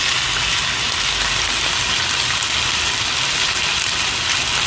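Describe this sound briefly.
Pork chops sizzling in a frying pan on a camping gas stove: a steady frying hiss peppered with small crackles and pops.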